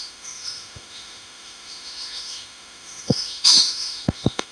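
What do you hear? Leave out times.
Caged lovebirds giving short, high chirps in two brief bouts, with a few sharp clicks and knocks from the cage in between.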